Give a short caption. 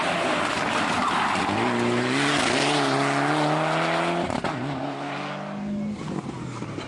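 Rally cars driven flat out one after another, engines revving hard and climbing in pitch through gear changes, in about four separate passes that each rise and fall away.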